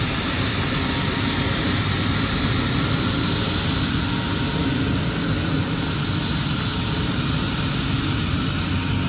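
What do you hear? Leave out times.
Airbus A350 twin turbofans, Rolls-Royce Trent XWB, running at low taxi thrust as the airliner rolls slowly past and turns.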